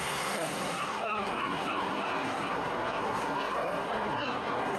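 Seagulls calling: a quick series of short, repeated calls, about three a second, thinning out to scattered calls toward the end, over a steady background hiss.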